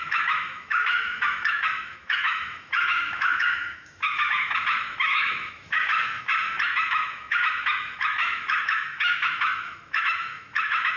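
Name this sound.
bulbul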